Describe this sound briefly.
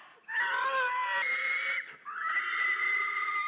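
A man giving a hog call into a microphone.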